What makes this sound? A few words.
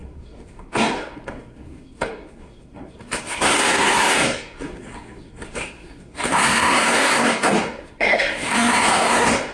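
power drill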